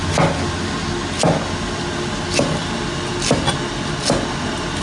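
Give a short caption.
Knife chopping pineapple on a round wooden chopping board.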